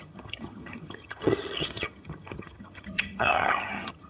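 Close-up eating sounds: chewing and crunching a mouthful of kimchi. About three seconds in there is a sharp click as a spoon goes into the soup pot, followed by a brief burst of noise.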